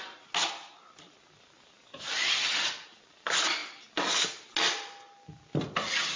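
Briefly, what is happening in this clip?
Taping knife spreading and scraping setting-type joint compound (hot mud) onto drywall at an inside corner, in a series of short scraping swishes. Sharp clicks of the knife against the hawk fall between the strokes.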